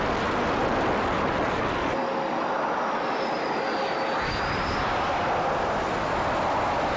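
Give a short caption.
Loud aircraft engine noise: jet engines running with a few falling whines.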